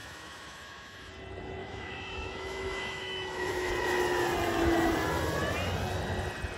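Electric motor and propeller of an FMS Corsair RC model warplane in flight: a whine of several tones whose pitch bends slightly, swelling to its loudest about four to five seconds in as the plane passes low, then fading.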